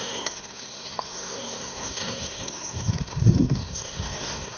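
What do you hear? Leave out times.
Radio-controlled truck's electric motor whining under load as it climbs a steep sand slope.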